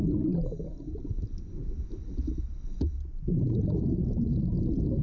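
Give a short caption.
A scuba diver's regulator heard underwater: exhaled air bubbling out in long, loud bursts, alternating with quieter pauses between breaths.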